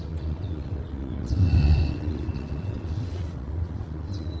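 A pause in speech: a man breathes into a handheld microphone about one and a half seconds in, over a low steady rumble and faint bird chirps.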